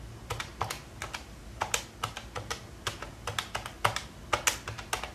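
Keys of a Pen+Gear 12-digit desktop calculator being pressed one after another, an uneven run of quiet plastic clicks about three a second, as a column of figures is added up.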